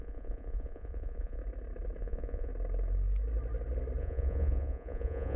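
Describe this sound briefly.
KTM 250 SX two-stroke dirt bike engine running as the bike is ridden.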